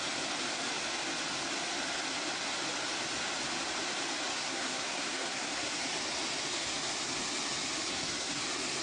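Steady rushing of a waterfall, an even noise of falling water with no change in level.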